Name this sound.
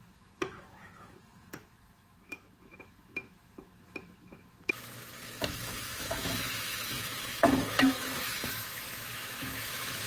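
hiss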